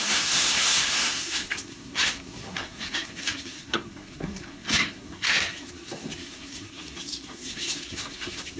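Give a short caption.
Flat brush dabbing and stroking wet glue-varnish over paper laid on a wooden tabletop: scattered soft taps and scrapes.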